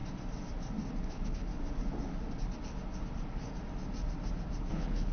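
Lint-free nail wipe soaked in gel remover rubbed briskly over fingernails, a run of quick, scratchy rubbing strokes to clean the nail surface before gel goes on.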